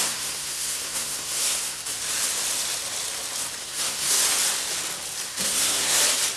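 Plastic bag wrapping crinkling and rustling as it is handled and pulled off an appliance, in uneven bursts.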